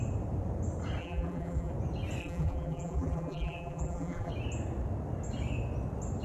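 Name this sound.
bird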